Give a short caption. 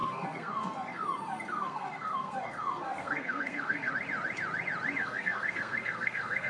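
Car alarm going off after a tree falls across parked cars.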